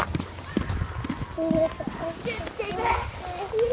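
Footsteps crunching through snow in an uneven rhythm, mixed with short snatches of children's voices.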